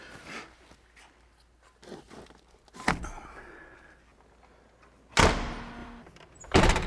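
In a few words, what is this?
car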